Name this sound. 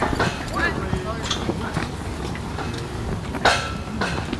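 outdoor ambience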